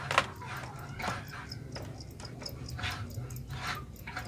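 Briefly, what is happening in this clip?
Bamboo cricket-box lids and slats clicking and knocking as fingers handle them, a few separate sharp clicks.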